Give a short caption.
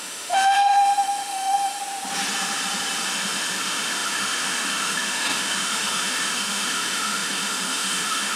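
Steam locomotive letting off steam: a hiss that grows slowly.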